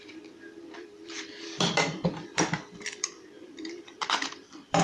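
Small cardboard box handled and cut open at its end flap with a utility knife: a series of sharp crackling clicks, loudest about one and a half seconds in and again near the end.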